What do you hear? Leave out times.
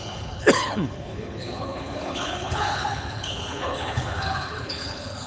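Echoing indoor basketball gym: voices on the court and a basketball bouncing on the hardwood floor.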